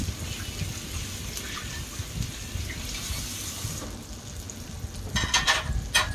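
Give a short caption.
Eggplant omelette frying in oil in a nonstick wok, with a steady sizzle.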